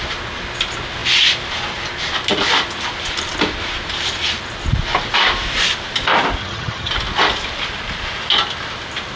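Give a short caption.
Irregular knocks, clunks and scrapes of a heavy metal robot body and its wooden sawhorse supports being shifted by hand.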